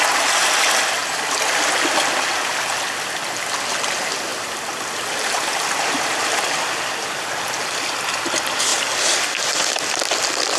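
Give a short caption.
Steady rush of moving water.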